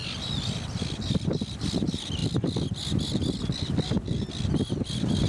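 A tern colony calling: many short, high, harsh calls in quick succession, over a low rumble of wind and breaking waves.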